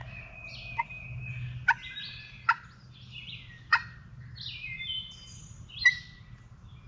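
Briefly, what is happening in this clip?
Wild turkey calling.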